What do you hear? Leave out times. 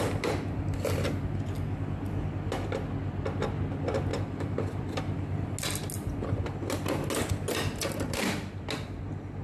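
Sharp plastic clicks and knocks as an Epson EB-W01 projector's plastic case is taken apart with a screwdriver and the top cover is pried loose, its snap clips clicking free.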